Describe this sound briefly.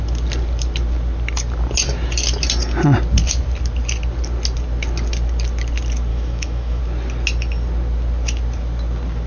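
Small metallic clicks and scrapes of a lock pick working inside a pin-tumbler lock cylinder as the retainer pin is picked. The clicks come sparsely.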